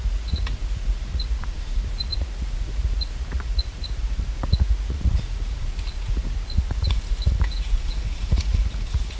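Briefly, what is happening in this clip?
Footsteps crunching irregularly over leaf litter and debris, with a steady low rumble on the microphone.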